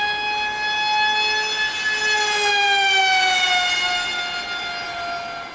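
Electric pusher motor and propeller of a Z84 flying wing whining, heard from the onboard camera. The pitch holds and rises slightly, is loudest about two and a half seconds in, then falls and fades over the last few seconds as the motor slows.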